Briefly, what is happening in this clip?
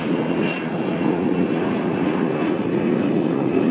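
Jet airliner's engines running, a dense steady rumble growing slowly louder, with a high whine that falls gently in pitch.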